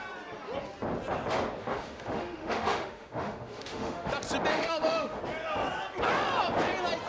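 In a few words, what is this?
wrestling ring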